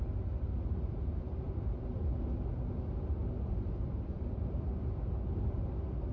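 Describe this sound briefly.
Steady low rumble of a car cruising at freeway speed, heard from inside the cabin: tyre, road and engine noise.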